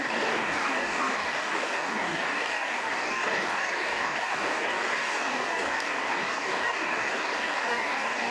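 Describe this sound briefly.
Stream water rushing and gurgling steadily over rocks.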